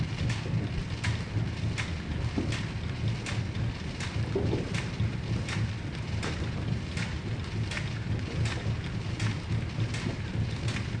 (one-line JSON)
{"title": "enscherange, rackesmillen, gear drive - enscherange, rackesmillen, gear drive 02", "date": "2011-09-23 21:46:00", "description": "On the first floor of the mill. The sound of the gear drive and the silent sound of milled flour recorded inside the mechanic.\nEnscherange, Rackesmillen, Zahnradgetriebe\nIm ersten Stockwerk der Mühle. Die Klänge des Zahnradgetriebes und das leise Rieseln von gemahlenem Mehl aufgenommen innerhalb der Mechanik\nAu premier étage du moulin. Le bruit de l’engrenage et le léger bruit de la farine moulue, enregistrés à l’intérieur du mécanisme.", "latitude": "50.00", "longitude": "5.99", "altitude": "312", "timezone": "Europe/Luxembourg"}